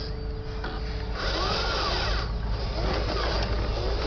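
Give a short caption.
Small electric motor and gearbox of a radio-controlled dump truck whining, the pitch rising and falling again and again as the throttle is worked on a climb.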